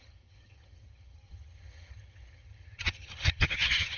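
A faint low rumble of wind on the microphone, then, about three seconds in, loud rough scraping with several sharp knocks right at the microphone.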